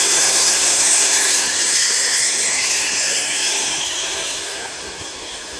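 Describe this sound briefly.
Model steam road vehicle passing, hissing loudly as it vents a thick cloud of steam.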